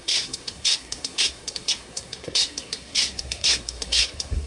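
Plastic trigger spray bottle spraying water onto a face: a quick run of short, faint spritzes, about two or three a second.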